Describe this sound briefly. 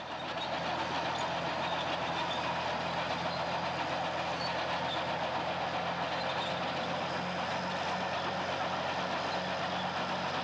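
A large vehicle engine running steadily with a deep, even drone.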